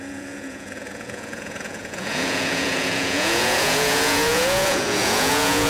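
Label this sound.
race car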